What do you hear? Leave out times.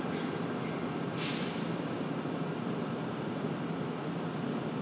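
NJ Transit ALP-46A electric locomotive and its train pulling out: a steady loud rumble of wheels on rail.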